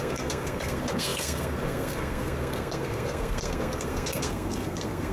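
A person chewing a mouthful of food with the mouth closed, with soft wet smacks and small clicks scattered throughout.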